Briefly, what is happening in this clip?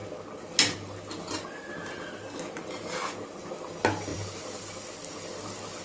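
Ragi dosa batter sizzling steadily on a hot pan.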